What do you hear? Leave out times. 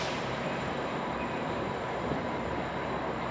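GE P42 diesel-electric locomotive running steadily as the passenger train moves slowly through the station.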